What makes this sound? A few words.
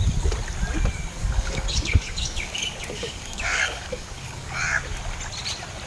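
water splashing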